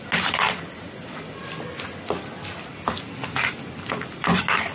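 A metal spoon stirring grated beetroot into thick yogurt in a bowl: wet squelching with irregular clicks and scrapes of the spoon against the bowl, sharpest about half a second in and again near the end.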